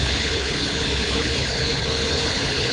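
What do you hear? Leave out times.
Steady running vehicle noise.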